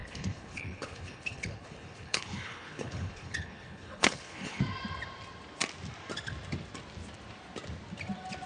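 Badminton rally: sharp cracks of rackets hitting the shuttlecock, roughly every second or so, with short squeaks of court shoes on the floor between the hits.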